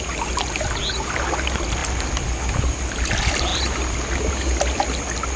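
Wading through knee-deep floodwater in a swamp: water swishing and sloshing around the legs in small irregular splashes, over a faint steady high tone.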